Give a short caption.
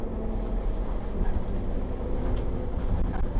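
Mercedes-Benz Citaro G C2 articulated bus standing with its engine idling, a steady low rumble.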